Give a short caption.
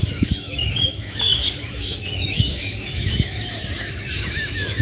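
A chorus of many small birds chirping and calling, with dense overlapping short chirps, over a low rumble with occasional low thumps.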